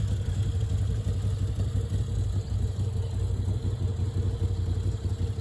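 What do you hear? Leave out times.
2014 Moto Guzzi V7 Special's air-cooled 744 cc transverse V-twin idling steadily, with no revving.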